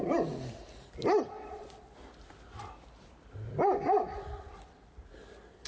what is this
Sound effects > Animals
Blue black devil dog barking on the street.